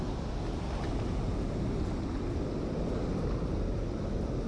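Steady, loud rush of water pouring out of a concrete dam spillway into the river.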